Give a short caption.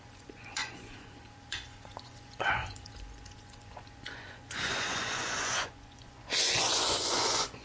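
Close-miked slurping of soft-tofu ramen noodles in several loud bursts.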